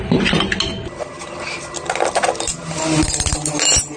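Small metallic clinks and taps from steel parts of a welded swing arm being handled, with a quick run of clicks about three seconds in and a louder clink just before the end.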